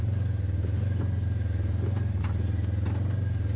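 Polaris RZR side-by-side's engine running at a steady pace, with scattered clicks and rattles.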